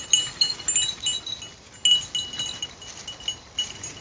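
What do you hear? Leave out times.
A small metal bell on a hunting beagle's collar, jingling in uneven bursts as the dog moves through the brush, with a thin high ringing.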